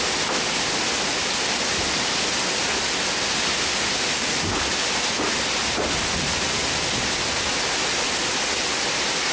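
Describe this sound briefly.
Heavy thunderstorm rain pouring down as a steady, dense hiss.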